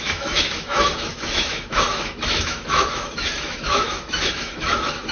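Cellerciser rebounder's springs and mat creaking with each landing of a steady jumping rhythm, about two landings a second.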